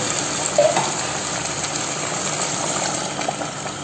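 Chicken, olives and tomato sauce sizzling steadily in a pan on the stove, with one light knock about a second in.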